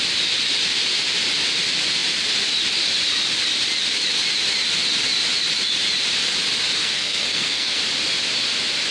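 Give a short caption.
Outdoor ambience with a steady hiss and birds calling high, rapid repeated notes.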